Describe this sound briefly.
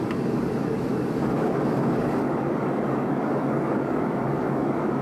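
Steady rushing cabin noise of an airliner in flight, heard from inside the passenger cabin.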